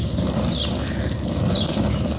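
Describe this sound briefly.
A small stream running over rocks, a steady rushing, with a metal pot dipped and rinsed in the flow.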